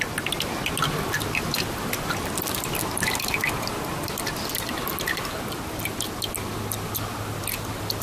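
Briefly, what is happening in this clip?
Diesel fuel dripping and trickling off the old fuel filter element into the pool of fuel in the filter housing while the element drains. Irregular small drips, coming thicker in spells.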